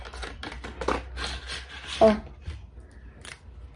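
Pastel-coloured plastic pens being taken out and handled: a run of rustles and small plastic clicks through the first two seconds, then a few faint clicks.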